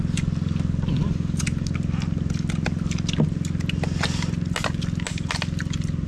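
Eating at a shared tray: sharp clicks and cracks of shells and small utensils, about a dozen scattered ones with the loudest about three seconds in, over a steady low hum.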